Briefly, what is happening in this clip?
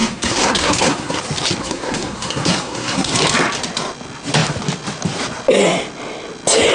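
A dog playing tug-of-war with a toy, heard close up: irregular scuffling and rustling.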